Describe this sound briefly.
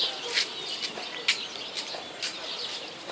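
Birds chirping on and off, with several sharp clicks scattered through.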